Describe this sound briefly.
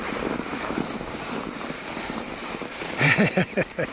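Electric mountain bike grinding uphill through soft, deep snow: a steady crunching and churning of the tyres in the snow as the rider pedals hard with little headway.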